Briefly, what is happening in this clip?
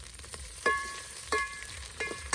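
Sliced red onions sizzling as they are tipped into hot oil in a steel pot.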